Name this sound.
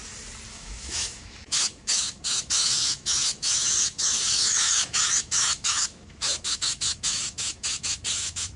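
sandpaper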